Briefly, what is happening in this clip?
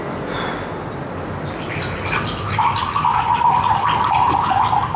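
An insect's steady high trill over a quiet night-time background.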